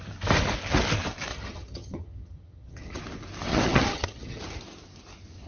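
Fabric bag rustling and crinkling as a small pet moves against it and pushes under it, in a few noisy bursts, with one short sharp click about three and a half seconds in.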